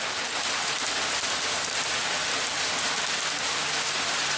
Rain, sheet roof
Field recording of the rain outside my house under a sheet roof with a Zoom H4n Pro. I equalized cutting the low frequencies.
In the foreground is a water stream hitting a concrete sidewalk and the sheet roof, and in the background some birds singing occasionally.
12 seconds of silence escaped me at the end.
weather, rain, field-recording, ambience